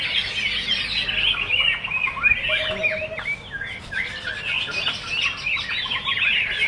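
Many caged greater green leafbirds (cucak ijo) singing at once: a dense, unbroken chatter of overlapping chirps and quick whistled glides.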